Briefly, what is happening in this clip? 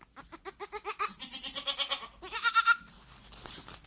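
A young goat kid bleats.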